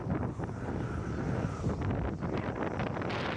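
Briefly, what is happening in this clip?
Wind rushing and buffeting over a phone's microphone while riding fast along a street, a heavy steady noise.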